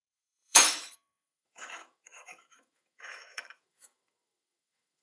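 A sharp crack with a brief ringing tail as a piece of scored aluminium plate is snapped off, followed by a few fainter clinks and scrapes of the metal pieces on the steel bench.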